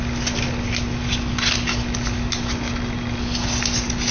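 Light crinkling and scattered small clicks of adhesive tape and its peeled-off backing strip being handled, over a steady faint hum.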